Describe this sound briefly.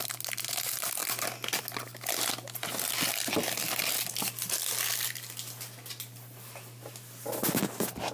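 Plastic wrapping on a Magic.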